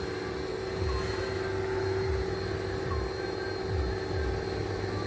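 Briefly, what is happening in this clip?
Motor-driven water pump running steadily, feeding the hose used to wash out the tanks: a constant hum with a regular low throb.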